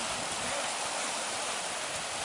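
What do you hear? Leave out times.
Fast-flowing creek water rushing over rapids, a steady dense hiss.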